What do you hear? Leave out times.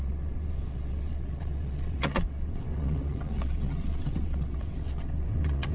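Clicks and key rattles in a car cabin.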